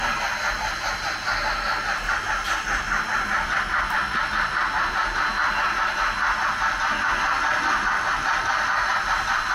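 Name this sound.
model train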